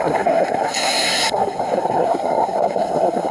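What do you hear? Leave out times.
Scuba regulator breathing heard underwater.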